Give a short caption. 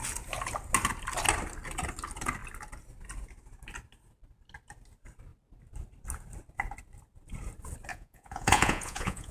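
German shepherd sniffing and licking at close range.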